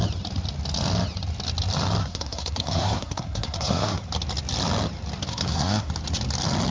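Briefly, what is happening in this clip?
Race boat's engine running loud while warming up, with a steady low pulsing rhythm and rises in revs now and then.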